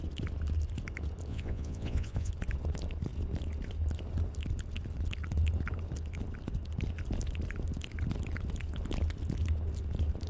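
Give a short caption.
Fingers fluttering close to a foam-covered microphone: a dense run of soft, quick taps and brushes.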